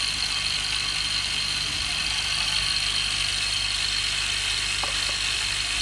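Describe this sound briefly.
Vibratory bowl feeder and linear track running: a steady mechanical buzz with a continuous metallic rattle as the metal parts are shaken along the stainless-steel track, with a few faint clicks.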